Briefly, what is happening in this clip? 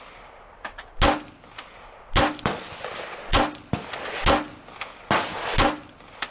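A handgun fitted with a red-dot sight is fired about a dozen times at uneven spacing, some shots in quick pairs, each crack with a short ringing echo. These are test shots to check the sight's zero at five yards.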